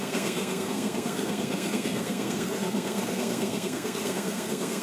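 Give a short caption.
Narrow-gauge railway carriage running steadily along the line: a continuous rumble of wheels on rail, with air rushing past the open window.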